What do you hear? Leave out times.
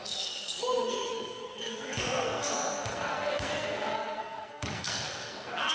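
A basketball bouncing on a gym floor during play, with players' shouts, all echoing in a large hall.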